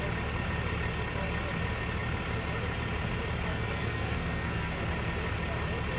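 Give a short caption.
Heavy rotator tow truck's diesel engine running at a steady idle while it drives the boom's hydraulics, slowly swinging a suspended loaded cement mixer; an even, unchanging engine note with faint steady tones above it.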